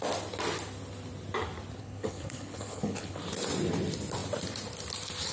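Cardboard tablet box and its inner tray being handled: a string of light knocks, taps and scrapes as the lid and packing are lifted and set down.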